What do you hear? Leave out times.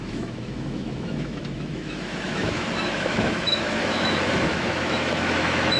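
Iveco Daily 4x4 truck's diesel engine running low as it crawls along a rough dirt track.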